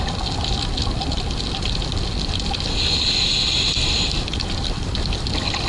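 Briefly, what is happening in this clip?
Scuba diver breathing through a regulator underwater.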